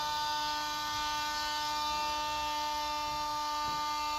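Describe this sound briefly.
Hot stapler plastic repair gun humming steadily as it heats staples to bond the honeycomb mesh into the grille frame.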